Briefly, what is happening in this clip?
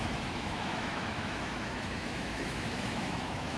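Road traffic on a rain-soaked street.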